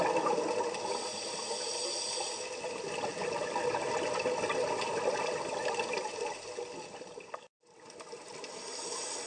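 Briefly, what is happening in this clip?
Scuba regulator breathing underwater.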